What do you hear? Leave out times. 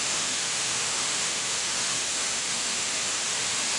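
Waterfall cascading over boulders: a steady, unbroken rush of water, loudest in its high hiss.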